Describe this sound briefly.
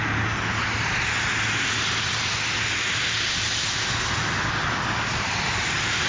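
Airbus A320's twin jet engines running at low taxi thrust as the airliner taxis onto the runway. A continuous jet rush and whine that swells and fades as the aircraft turns.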